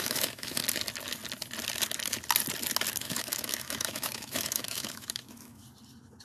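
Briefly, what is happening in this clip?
Plastic Reese's Pieces candy wrappers being torn open and crinkled by hand as the candies are shaken out.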